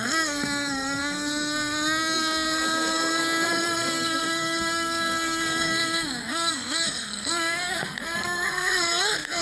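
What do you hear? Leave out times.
Small nitro RC buggy engine running and revving up and down under throttle.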